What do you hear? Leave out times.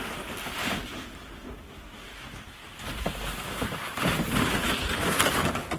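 Wind buffeting the microphone, with footsteps crunching through deep snow.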